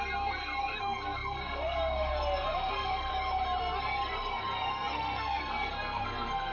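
Several NOAA weather radios alarming at once for a Severe Thunderstorm Warning: a steady warning tone with a siren-like alarm over it that warbles up and down about three times a second.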